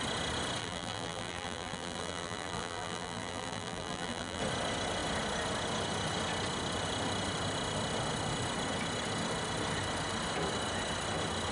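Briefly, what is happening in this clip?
Galden heat-transfer fluid boiling steadily in a vapor-phase soldering tank, with a few faint pops.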